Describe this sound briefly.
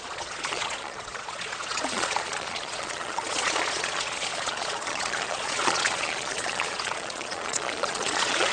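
A steady rushing background noise dotted with scattered clicks and taps.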